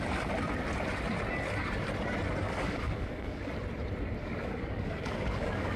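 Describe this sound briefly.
Pool water splashing and sloshing as a swimmer swims a breaststroke drill, over a steady noisy background.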